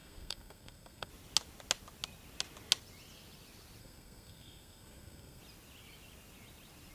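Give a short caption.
Scattered bird chirps over quiet outdoor ambience.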